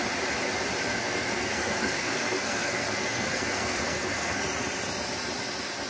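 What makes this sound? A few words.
fountain firework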